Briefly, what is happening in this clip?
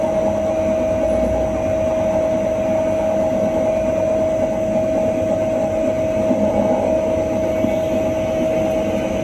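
CK0640 CNC lathe turning a metal bar: a steady whine from the spindle over the hiss of the cut, with chips coming off the part.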